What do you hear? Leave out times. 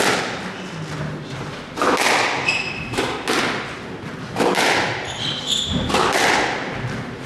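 A squash rally.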